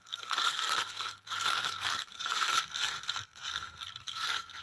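A plastic courier packet and the clear plastic bag inside it being pulled open and handled by hand: irregular crinkling and crackling of thin plastic.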